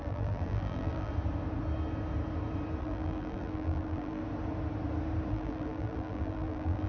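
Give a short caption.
Homag Venture 115M five-axis CNC machining centre running a wood-milling job: a loud, steady machine drone with a constant hum and a fainter, higher whine that comes and goes several times as the head works.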